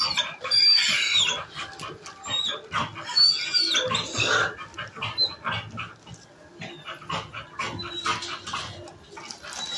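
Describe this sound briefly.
Dogs barking and whining in a shelter kennel, with high, wavering whines among sharp barks.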